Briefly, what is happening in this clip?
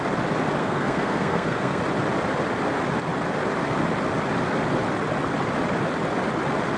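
Waterfall and stream water rushing steadily, an even hiss with no breaks.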